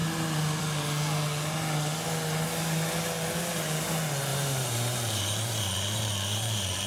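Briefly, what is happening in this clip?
Ford pro farm pulling tractor's diesel engine at full throttle, dragging the weight-transfer sled down the pull track.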